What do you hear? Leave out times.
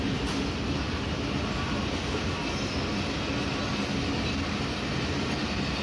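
Passenger coaches of a departing express train rolling past on the track, a steady rumble of wheels on rails with short high-pitched wheel squeals several times.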